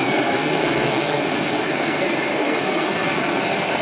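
Jet engines of an Airbus A330 airliner running as it taxis: a steady rushing hiss with several high whining tones held over it.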